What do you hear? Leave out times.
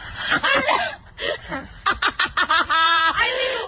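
Women's high-pitched voices laughing and exclaiming without clear words.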